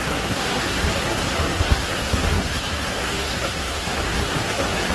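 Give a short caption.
Steady rushing of a small waterfall cascading over rocks into a creek.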